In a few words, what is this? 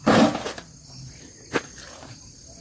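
cow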